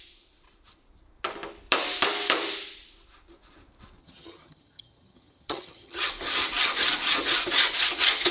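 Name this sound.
body file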